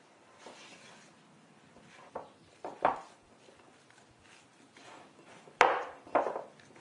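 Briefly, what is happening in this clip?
Bread dough being mixed and squeezed by hand in a glass mixing bowl.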